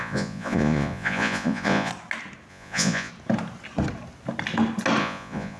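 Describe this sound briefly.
Large plastic bottle of seawater mixed with sodium hydroxide solution being shaken and tipped over on a wooden table: irregular knocks and crackles of the plastic.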